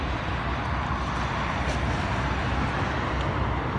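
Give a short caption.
Steady waterfront ambience: a continuous low rumble and wash of choppy sea water mixed with distant road traffic.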